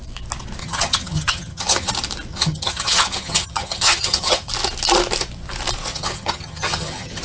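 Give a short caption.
Plastic shrink wrap being ripped off a sealed box of trading cards.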